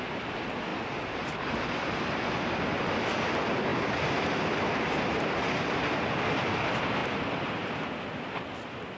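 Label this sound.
ocean surf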